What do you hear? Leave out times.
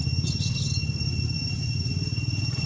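Insects droning steadily at a high pitch over a low rumble.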